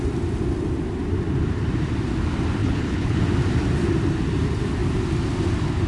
Troon, Camborne, Cornwall, UK - Howling Wind
Very windy day, the sound is the wind passing over electrical wires and through the hedgerows. Recorded with DPA4060 microphones and a Tascam DR100.